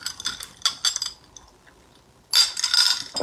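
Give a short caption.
Small glass cosmetic bottles clinking and knocking together as they are picked up and set down, in a run of short clinks and rattles.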